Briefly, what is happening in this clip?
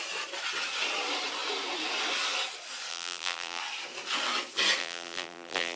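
Water jetting from a garden hose spray nozzle into a plastic toy dump truck and splashing onto paving.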